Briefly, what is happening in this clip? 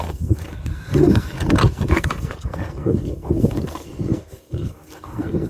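German Shepherd dogs and a Husky sniffing and snuffling right at the microphone, in irregular bursts.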